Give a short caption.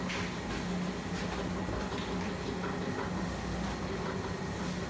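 Sani-Tech 20 HP auger compactor running, its large screw auger turning through cardboard: a steady machine drone with a constant hum, a continual crackle of cardboard being caught and crushed, and a few sharper knocks.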